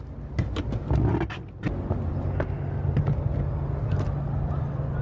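Scattered clicks and knocks from handling gear, with a heavy thump about a second in and a sharp click near the end, over a steady low hum.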